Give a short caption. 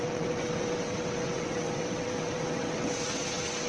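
Particle board production line machinery running: a loud, steady noise.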